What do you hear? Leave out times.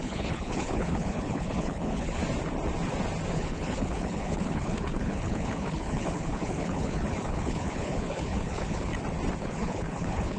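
Steady rush of wind buffeting the microphone at an open window of a moving train, over the train's running noise.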